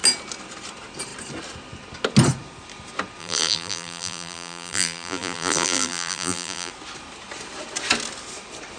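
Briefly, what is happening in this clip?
Scattered clicks, knocks and light clinks as a plastic RC truck body shell and its small clips are handled and lifted off the chassis.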